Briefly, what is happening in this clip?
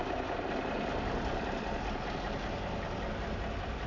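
Heavy diesel semi tractor, a 1996 Freightliner FLD120, idling steadily with a low rumble.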